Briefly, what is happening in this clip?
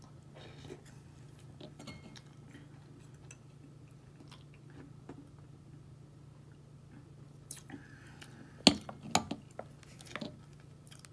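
A metal spoon scooping frothed milk foam from a glass cup, with scattered light clinks and taps against the glass and saucer.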